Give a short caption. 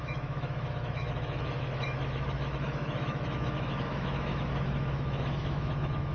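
EMD F40C diesel locomotive with a 16-cylinder two-stroke engine approaching and passing at close range.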